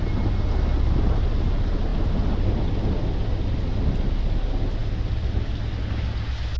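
Thunderstorm: heavy rain hissing over a continuous low rumble of thunder, which cuts off suddenly near the end.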